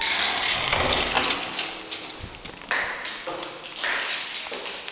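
Handling noise: sequined clothing rubbing and rustling against a handheld camera, with irregular knocks and scrapes throughout. A brief high, steady tone sounds at the very start, lasting under a second.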